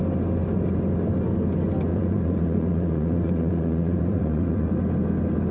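Steady low drone of engine and road noise inside a moving car's cabin at cruising speed.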